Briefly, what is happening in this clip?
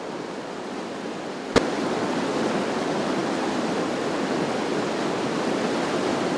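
Whitewater rapids rushing steadily.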